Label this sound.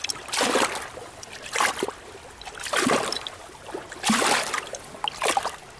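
water splashing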